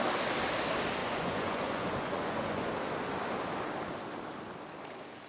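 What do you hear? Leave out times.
Ocean surf.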